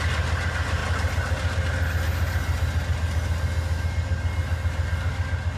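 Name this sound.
passenger train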